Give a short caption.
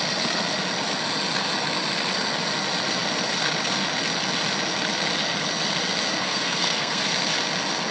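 MAPP gas torch burning with a steady rushing hiss, its flame held on a padlock to melt out its zinc insides.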